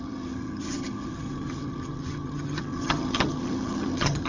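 A small engine running steadily with an even hum, with a couple of light knocks about three and four seconds in.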